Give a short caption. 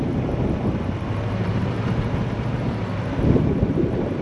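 Vehicle driving on a dirt and gravel road: a steady low rumble of tyres and engine, with a few faint clicks.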